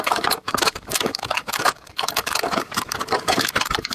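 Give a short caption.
Thin aluminium drink-can sheet being snipped with scissors and bent and pressed by hand: irregular crinkling and crackling with many small clicks.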